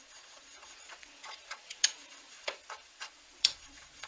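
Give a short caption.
Wooden rolling pin rolling out a small piece of dough on a wooden board.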